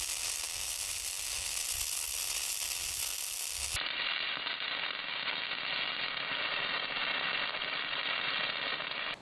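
MIG welding arc crackling and sputtering steadily as a bead is laid along a steel seam. The crackle changes character abruptly about four seconds in. It stops shortly before the end, leaving a faint steady hiss.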